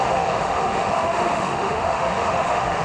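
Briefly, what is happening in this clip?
Ride noise inside a Üstra Stadtbahn light-rail car on the move: a steady rumble of wheels running on the rails that neither rises nor falls.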